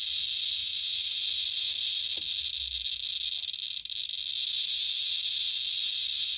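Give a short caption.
Geiger counter clicking so fast that the clicks run together into a dense, steady crackle. This is a high count rate from radioactive uranium minerals under the probe.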